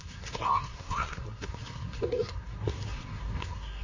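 A toddler's voice making short, high-pitched babbling sounds that glide up and down, with wind rumbling on the microphone and a few light knocks.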